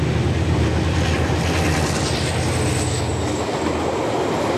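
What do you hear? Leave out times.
An EMD DBR-class diesel-electric locomotive hauling a passenger train past at close range, its engine drone building as it approaches. After an abrupt cut.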